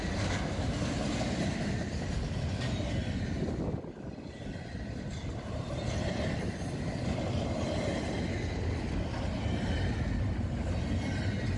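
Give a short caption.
Florida East Coast Railway double-stack intermodal freight train passing at close range: the well cars' steel wheels run over the rail joints with a steady, loud clickety-clack.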